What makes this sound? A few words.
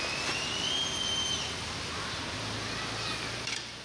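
outdoor ambience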